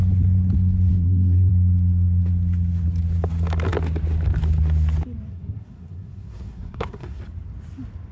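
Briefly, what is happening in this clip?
A steady low engine hum.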